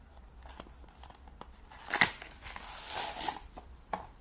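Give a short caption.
A small cardboard box being handled and opened: light taps and ticks.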